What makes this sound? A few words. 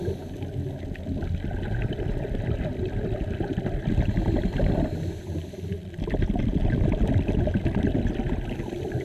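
scuba bubbles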